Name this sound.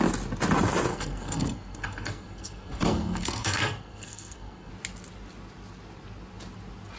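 slime handling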